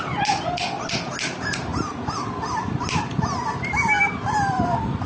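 Cocker spaniel puppies whimpering: a rapid string of short, high whines that rise and fall, with a few sharp clicks in the first half.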